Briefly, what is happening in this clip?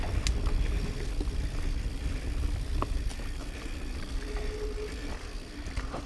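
Mountain bike riding fast down a dirt singletrack: wind buffeting the camera's microphone in a steady rumble, over tyre noise on the trail and scattered clicks and rattles from the bike.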